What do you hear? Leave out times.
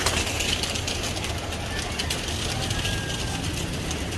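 Domestic pigeons cooing at the loft, over a steady low outdoor background.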